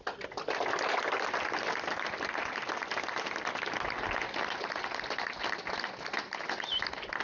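Audience applauding: many hands clapping break out about half a second in and carry on steadily.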